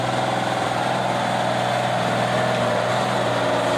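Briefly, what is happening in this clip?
Heavy off-road trial truck engines running and revving, in several short stretches that change abruptly from one to the next.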